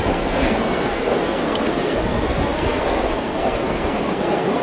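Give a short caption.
Fast-flowing stream rushing through shallow rapids in a steady hiss of water.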